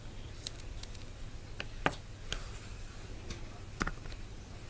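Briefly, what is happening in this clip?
Round resin diamond-painting drills being pressed one at a time onto the sticky canvas with an applicator pen.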